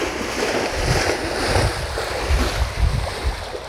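Wind buffeting the microphone in low rumbling gusts through the middle, over a steady hiss of wind and river water on the shore.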